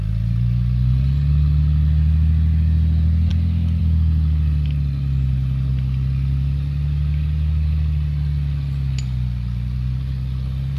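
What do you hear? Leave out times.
Off-road 4x4's engine revving under load as it climbs a muddy track, the pitch swelling and sagging.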